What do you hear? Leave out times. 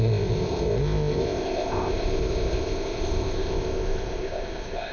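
A car engine accelerating away from an autocross start, its note rising in two steps, over the steady hum of an idling car heard from inside the cabin. A low rumble follows.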